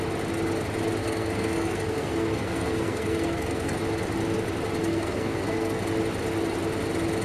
Jaroczynskiego, Poznan - walk-in fridge fan
recorded inside of a walk-in fridge. a room in a basement which is a big fridge for storing products for a restaurant. recorder was placed right below the cooling unit. you can hear the swish and rattle of the fan. (sony d50 internal mics)